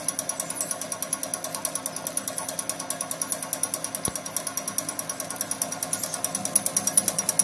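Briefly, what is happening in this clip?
DSC-3500 corn tube extruder running under load, extruding corn grits into puffed rings: a fast, even rattle over a steady machine hum.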